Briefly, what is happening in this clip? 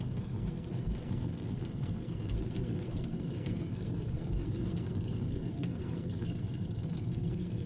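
Steady rush of a stream of water spraying against a car windshield, heard from inside the cabin.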